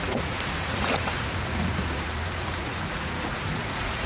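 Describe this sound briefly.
Pork pieces sizzling on a large iron griddle, a steady hiss.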